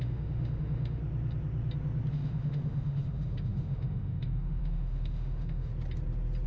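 Kenworth semi-truck's diesel engine running at low speed as the truck creeps forward. Its note deepens about halfway through, and a light ticking comes about three times a second.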